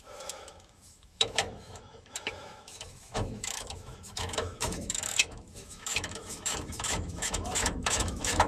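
Hand ratcheting driver with a socket clicking in short, irregular runs as a bolt is turned, with a few sharper metal clicks of the tool on the bolt.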